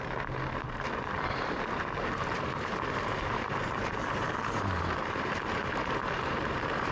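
Studded fat-bike tyres of a Norco Bigfoot 3 rolling on paved and icy path: a steady hiss with a fine crackle of small ticks.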